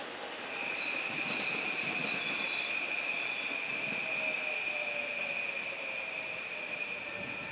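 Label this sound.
passenger train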